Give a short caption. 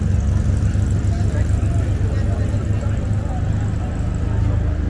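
Steady low rumble with a few faint steady tones in it, of the kind a running engine or machinery makes, under faint chatter from a crowd.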